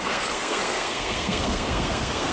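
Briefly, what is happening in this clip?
Kayak running a shallow river riffle.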